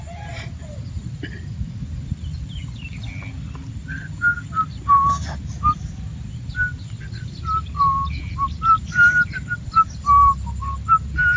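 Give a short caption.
A person whistling a slow tune.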